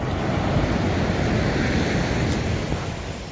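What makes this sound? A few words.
ocean waves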